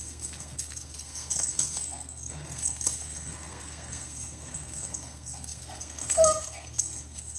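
Black cat playing with a tinsel wand toy on a wooden floor: faint scuffling and rustling, with one short, high animal cry about two-thirds of the way through.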